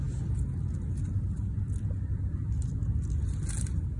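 Steady low outdoor background rumble, with a few faint brief rustles, the loudest near the end.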